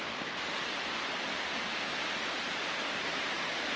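Steady rush of fast-flowing floodwater.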